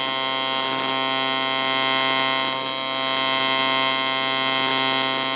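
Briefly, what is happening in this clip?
TIG welding arc on cast aluminum, buzzing steadily as the final cap pass is laid over the repaired crack.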